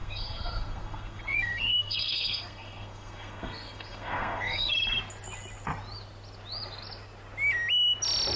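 Small songbirds singing and chirping, with short rising calls and quick trills one after another, and a single sharp knock about six seconds in.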